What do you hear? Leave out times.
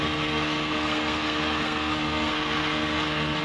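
1957 Kiekhaefer Mercury Mark 75 straight-six two-stroke outboard running hard under way.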